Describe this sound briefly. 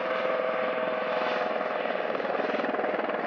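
Airbus Helicopters H130's turboshaft engine and rotors on approach and landing.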